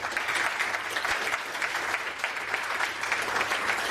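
Seminar audience applauding: many people clapping steadily, starting right after the speaker's closing thanks.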